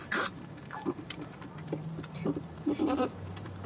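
Mother goat and her newborn kids in straw: a few soft, short bleats, then a louder bleat about three seconds in, with a brief rustle just after the start.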